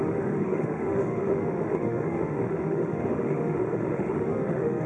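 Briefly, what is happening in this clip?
Steady in-flight cabin noise of a KLM Boeing 777-200 heard from a window seat beside its General Electric GE90 turbofan: an even rumble of engine and airflow with a faint steady whine over it.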